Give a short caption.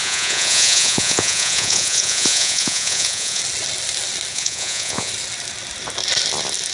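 Wheat-flour and vegetable batter sizzling in hot refined oil on a flat griddle (tawa), a steady frying hiss, with scattered light clicks and taps as a spoon spreads the batter out.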